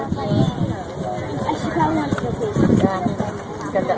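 Hoofbeats of a horse cantering on sand arena footing, under the chatter of voices nearby.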